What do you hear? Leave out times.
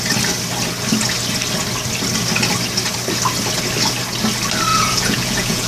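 Reef aquarium water circulating: a steady trickle and splash of flowing water with small scattered drips, over a steady low hum.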